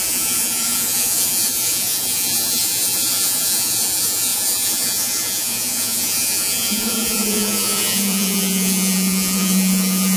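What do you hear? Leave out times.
Compact hand-held router spinning a flat grinding-wheel bit at high speed, carving a shallow layer out of the column's surface.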